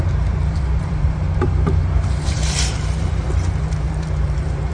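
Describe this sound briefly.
Light clicks and knocks of plastic hive frames and a hive tool being handled in an open beehive, over a steady low hum.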